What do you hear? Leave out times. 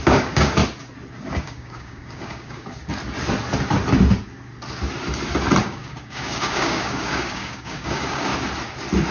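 Cardboard box flaps being pulled open and crumpled packing paper rustling as hands dig through it.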